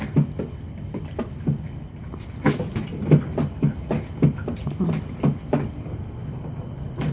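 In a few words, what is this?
dog pawing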